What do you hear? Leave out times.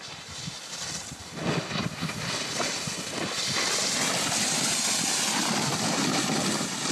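Snowboard edge scraping and hissing over hard-packed snow as the board carves turns.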